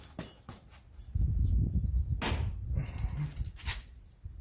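Clothing rubbing against the microphone, a low rumble that starts about a second in and lasts a couple of seconds, with two sharp knocks about a second and a half apart.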